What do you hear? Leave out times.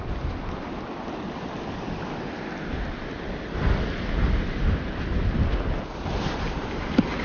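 Wind rushing and buffeting on the microphone over surf washing on a beach.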